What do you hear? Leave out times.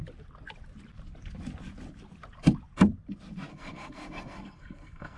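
Machete-style knife chopping fish on a wooden cutting board: scattered sharp knocks.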